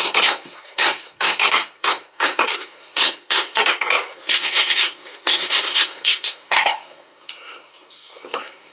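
Hand hammer striking a steel bar on an anvil, sharp ringing blows about two to three a second, stopping about six and a half seconds in.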